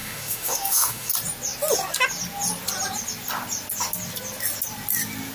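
Close-up eating sounds: mouth smacks and chewing, with light clicks of a metal spoon and fork against a ceramic bowl of noodle soup.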